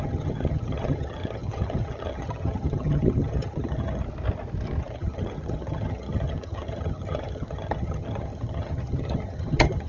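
Genesis V2100 mountain bike being ridden, its chain and derailleur drivetrain running with a steady mechanical noise in a gear combination that the rider suspects points to a derailleur not working right. Wind rumbles on the microphone, and two sharp clicks come near the end.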